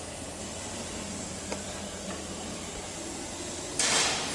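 Steady low hum of a large workshop hangar, with a short, loud burst of hissing about four seconds in.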